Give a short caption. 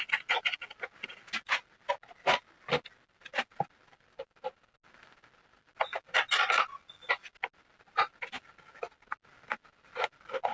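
Scattered clicks, taps and scrapes of wooden and metal parts being fitted and adjusted on a home-made disc sander's tilting table.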